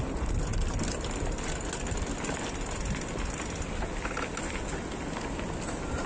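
Bicycle rolling along a dirt trail: a steady crunch of tyres on packed earth, gravel and dry leaves, with scattered small clicks and rattles and a low rumble underneath.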